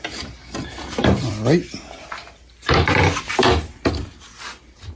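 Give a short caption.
Underpinning machine clamping and driving V-nails into a glued pine corner joint of a strainer back, giving a series of sharp knocks in bunches, with the wood pieces being knocked and shifted into place between them.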